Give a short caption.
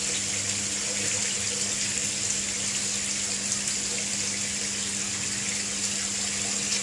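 Steady trickle of water running into a koi pond over a low, steady hum.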